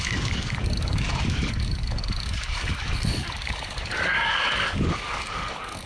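Wind buffeting the action-camera microphone and water sloshing against a plastic kayak as a hooked snapper is brought aboard and netted, with a brief higher-pitched cry about four seconds in.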